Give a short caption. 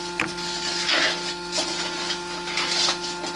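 Steady electrical hum of several tones from a sewer inspection camera rig.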